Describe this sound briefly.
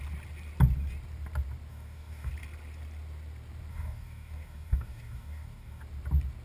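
Kayak paddle strokes splashing in calm water, with sharp knocks of the paddle against the kayak.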